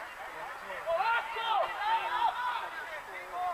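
Voices shouting and calling out across a football pitch, loudest about one and a half seconds in.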